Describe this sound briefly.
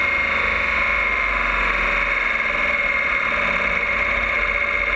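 Injected drag-racing engine with open zoomie headers running steadily at low speed.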